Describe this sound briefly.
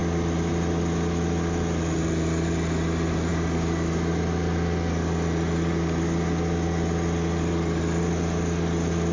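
John Deere 1025R compact tractor's three-cylinder diesel engine running at a steady speed as the tractor drives, a constant drone that holds one pitch throughout.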